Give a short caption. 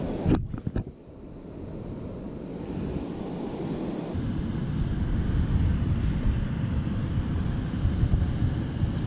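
Steady wind noise buffeting the microphone over the rush of flowing river water.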